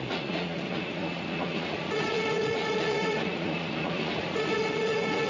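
Train horn sounding twice, two steady-pitched blasts of about a second and a half each, over a steady low hum with faint clicks.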